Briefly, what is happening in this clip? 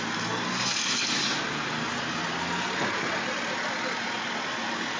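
Street traffic noise: a steady rumble of road vehicles.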